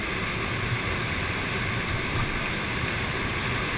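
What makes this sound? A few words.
river rapid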